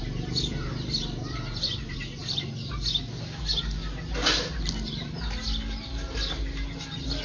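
Birds chirping in short, evenly repeated calls, about two or three a second, over a steady low rumble, with one sharp knock about four and a half seconds in.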